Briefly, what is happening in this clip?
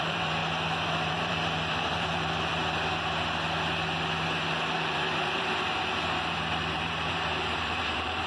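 Heavy road roller's diesel engine running steadily as the roller travels back and forth compacting freshly patched asphalt, its engine note dipping and picking up again now and then.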